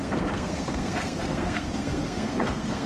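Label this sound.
steam locomotive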